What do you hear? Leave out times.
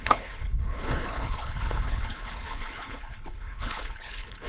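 Water lapping and gurgling against a paddleboard's hull, over a steady low rumble.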